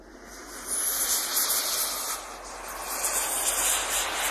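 Radio-controlled model jet flying past overhead: a loud rushing jet hiss that swells sharply about a second in and stays loud.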